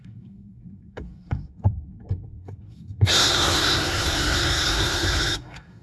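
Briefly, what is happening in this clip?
Cordless drill driving out the T15 Torx screws that hold a sun visor bracket to the headliner.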